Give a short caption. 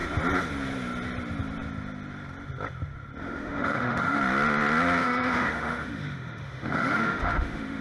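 Dirt bike engine, heard from the rider's helmet, revving up hard through the gears and dropping off again as the throttle is rolled off and on, about five full-throttle swells. Sharp knocks are scattered through.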